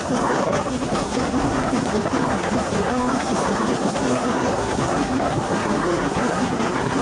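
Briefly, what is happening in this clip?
Wind buffeting the microphone at an open carriage window over the running of a train hauled by the Great Northern Railway V class 4-4-0 compound steam locomotive No. 85 Merlin, with a fast, even beat.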